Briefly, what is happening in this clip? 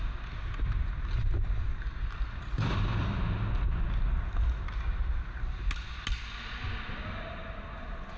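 Hockey skate blades scraping and carving on the ice in repeated strides and stops, with sharp clicks of a hockey stick handling a puck. A steady low rumble runs under it all.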